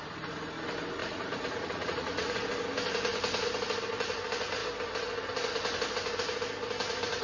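2001 Honda CR80's two-stroke single-cylinder engine running steadily just after being kick-started, with its fuel tap still turned off.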